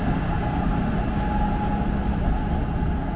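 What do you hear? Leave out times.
A streetcar running along its tracks, heard from inside the car.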